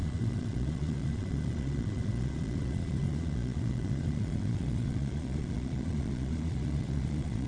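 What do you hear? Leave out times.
Steady drone of a small Cessna plane's engine and propeller heard from inside the cabin in level flight: a low hum with a thin steady high tone above it.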